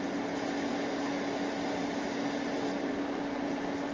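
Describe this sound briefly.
Electric nail drill (e-file) running at a constant speed with a steady hum, filing gel off fingernails.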